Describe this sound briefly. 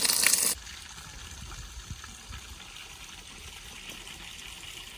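Spring water running into a stone trough.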